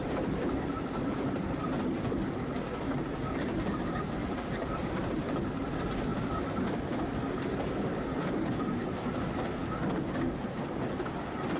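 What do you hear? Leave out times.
Narrow-gauge railway carriage running along the track, heard through an open window: a steady rumble of wheels on rail with scattered clicks from the rail joints and a thin steady whine above it.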